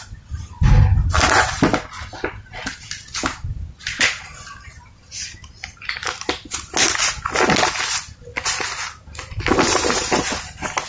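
Sheets of a printed paper rustling and crinkling in irregular bursts as they are handled and the pages are turned.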